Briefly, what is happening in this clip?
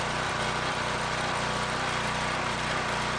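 Generac pressure washer's small gas engine running steadily, driving a pump that is spraying water out of the bottom through leaking seals.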